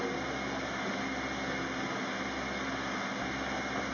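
Steady drone of a running ground support unit powering a jacked-up MiG-29 for a landing-gear swing test, holding one even pitch.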